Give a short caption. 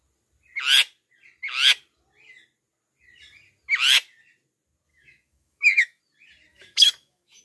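Javan myna calling.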